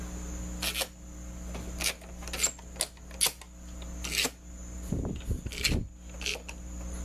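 Hammond B3 organ's amplifier giving off a steady mains hum, a ground hum that has not yet been cured, broken by about eight sharp clicks as its preset keys and drawbars are worked.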